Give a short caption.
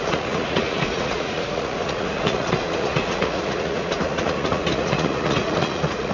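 Royal Hudson 2860 steam excursion train rolling past, its wheels clicking over the rail joints.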